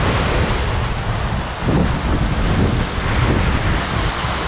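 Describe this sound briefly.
Wind buffeting the microphone in gusts over a steady wash of small waves on a sandy shore.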